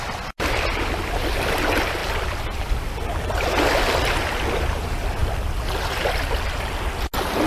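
Small waves lapping and washing at the shore, with a low wind rumble on the microphone. The sound breaks off for an instant twice.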